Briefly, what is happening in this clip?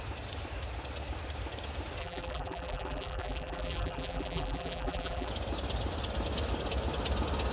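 Sulzer-engined British Rail diesel locomotive running.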